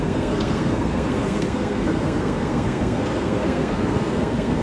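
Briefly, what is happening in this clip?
Fast mountain river rushing steadily over boulders, a loud continuous roar of water.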